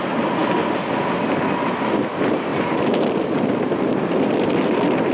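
Freight cars of a train rolling across a steel trestle: a steady rumble with scattered clicks of wheels over the rails.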